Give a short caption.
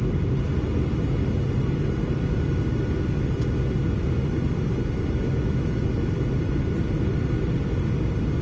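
Steady cabin noise of a Boeing 737-800 descending on approach, heard from a seat over the wing: a deep rumble of airflow and its CFM56 engines, with a faint high tone held steady above it.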